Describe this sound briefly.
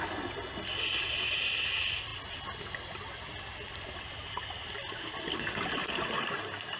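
Scuba diver breathing through a regulator underwater: a short hiss of air on each inhale.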